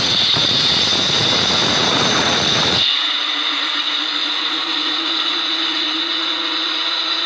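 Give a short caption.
Handheld electric marble cutter running and cutting through a marble tile, a harsh grinding noise with a high whine.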